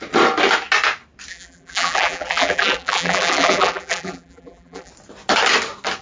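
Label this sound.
balloon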